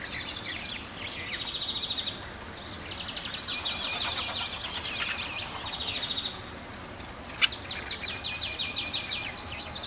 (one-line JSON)
{"title": "larnichtsberg, swallows, crows and insects", "date": "2011-08-12 13:35:00", "description": "On a mellow windy summer morning near a forest. Swallows crossing a wheat field, some crows on a tree and insect in the meadow.\nLarnichtsberg, Schwalben, Krähen und Insekten\nAn einem milden windigen Sommermorgen in der Nähe eines Waldes. Schwalben überqueren ein Weizenfeld, einige Krähen auf einem Baum und Insekten in der Wiese.\nLarnichtsberg, hirondelles, corbeaux et insectes\nUn doux et venteux matin d’été aux abords d’une forêt. Des hirondelles passent au dessus d’un champ de blé, des corbeaux sont assis sur un arbre et des insectes volent dans la prairie.", "latitude": "50.02", "longitude": "6.07", "altitude": "461", "timezone": "Europe/Luxembourg"}